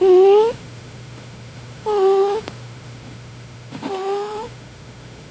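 A sleeping cat making three short, pitched, slightly rising cries in her sleep, about two seconds apart, each a little fainter than the last; her owner takes these sounds for snoring or a bad dream.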